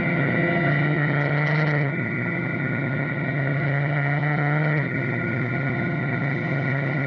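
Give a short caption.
Motorcycle engine running on the move, heard from the bike itself.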